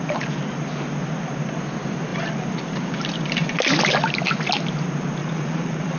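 Brief burst of splashing at the water's surface beside a kayak, about three and a half seconds in, lasting about a second, as a hooked fish is brought alongside and grabbed by hand.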